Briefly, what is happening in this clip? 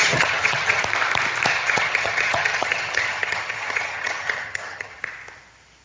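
Church congregation applauding.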